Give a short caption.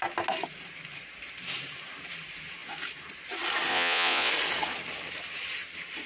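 Small wooden cabinet drawers being slid open and shut by hand, with repeated sharp knocks and clacks and stretches of scraping as they run in and out.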